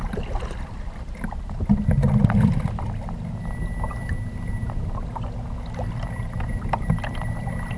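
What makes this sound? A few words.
kayak water noise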